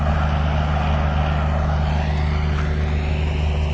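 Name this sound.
vehicle engine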